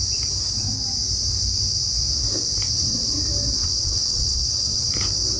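Steady, high-pitched chorus of crickets chirping continuously, with a few faint clicks.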